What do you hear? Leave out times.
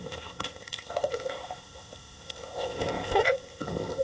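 Muffled underwater water noise heard through a waterproof camera housing while free-diving.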